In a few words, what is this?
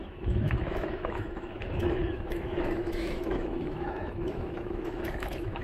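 electric bike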